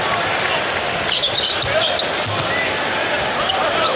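A basketball being dribbled on a hardwood court, with steady arena crowd noise.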